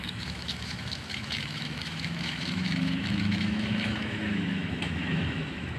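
Rice grains poured from a height in front of an electric fan, pattering steadily onto a plastic tarp as the fan blows the chaff away. A low motor hum swells and fades in the middle, and there is one sharp click near the end.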